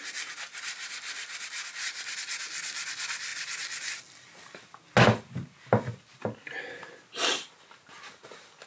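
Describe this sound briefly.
A soapy Brillo pad scrubbing black brake-pad marks off the rim of a white plastic Skyway Tuff 2 BMX wheel, in quick, rhythmic back-and-forth strokes.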